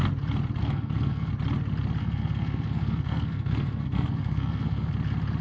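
A 1987 Mercedes-Benz 300TD Turbo's 3.0-litre inline-six turbodiesel idling steadily with a fast, even exhaust pulse, running cold just after a cold start in below-freezing air.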